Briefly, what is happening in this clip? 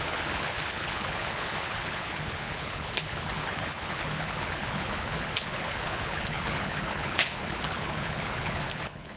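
Steady hiss of rain with sharp crackles and pops from a burning log fire.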